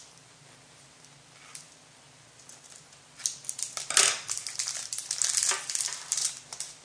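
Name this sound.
scissors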